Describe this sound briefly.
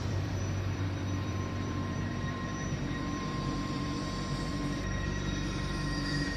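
Steady machine hum in a workshop: a constant drone with several high, unchanging whining tones over it.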